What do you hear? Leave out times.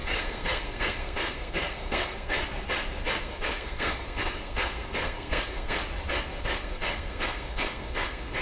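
Kapalabhati yoga breathing.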